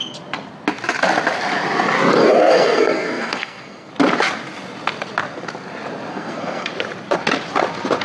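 Skateboard on concrete: wheels rolling, swelling about two seconds in, with many sharp clacks and smacks of the board popping and landing on the ground.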